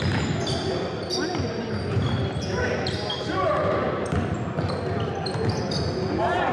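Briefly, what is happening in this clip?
A basketball dribbled on a hardwood gym floor, thudding repeatedly, with indistinct voices calling out, all echoing in a large hall.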